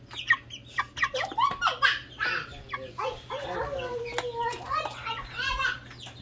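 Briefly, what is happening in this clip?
Baby chick peeping: many short, high chirps in quick succession.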